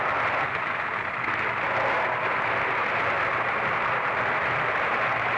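Seawater rushing out of a rock drill hole that has just broken through to the sea, a steady hissing rush with a low hum beneath it. It briefly surges about two seconds in.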